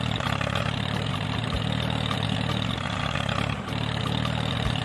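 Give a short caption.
Tractor engine running steadily at an even, low pitch, with no change in speed.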